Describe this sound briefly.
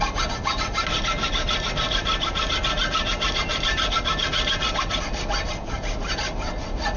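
Hand saw cutting through a bark-covered log in continuous, quick back-and-forth rasping strokes.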